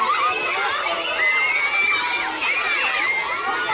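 A crowd of children shouting and cheering at once, many high voices overlapping, with one long high shout held for about a second starting about one and a half seconds in.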